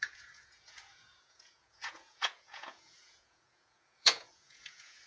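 Plastic cup and paint bottle being handled: a few sharp clicks and knocks, the loudest about four and a half seconds in, with light rustling between them.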